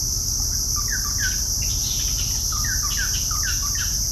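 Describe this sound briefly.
Steady high-pitched insect drone, with a low rumble under it. Three short runs of quick, falling bird notes cut through.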